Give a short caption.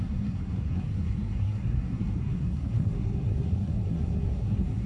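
Steady low rumble of a jet airliner's cabin as the aircraft moves along the ground, engines running.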